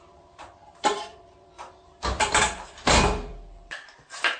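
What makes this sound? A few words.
mortar and pestle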